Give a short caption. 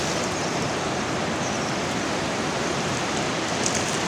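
Steady rushing of the fast, muddy Swat River in flash flood: a dense, unbroken wash of turbulent floodwater.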